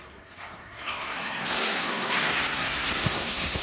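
A large load of pennies poured out onto a counter: a continuous rattling cascade of coins that starts about a second in and keeps going, with a few heavier knocks partway through.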